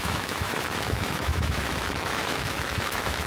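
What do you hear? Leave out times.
Steady rain falling, a dense hiss with scattered fine drop ticks.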